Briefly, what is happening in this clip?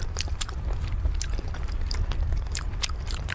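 Close-miked eating of spicy sauced pork ribs.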